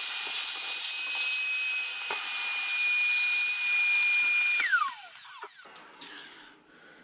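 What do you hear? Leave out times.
Vacuum cleaner switched on with a quickly rising whine, running steadily as its nozzle sucks up metal drilling chips.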